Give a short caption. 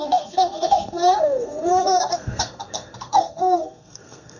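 Baby laughing in repeated high-pitched bursts.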